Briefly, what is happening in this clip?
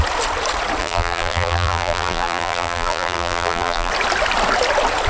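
Flowing river water, a steady rushing.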